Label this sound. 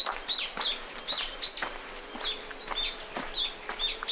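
bird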